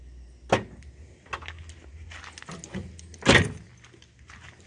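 Clicks and knocks from a Toyota AE92 Corolla Levin's trunk lid and latch: a sharp click under a second in, a few lighter knocks, then a heavier thump about three and a half seconds in.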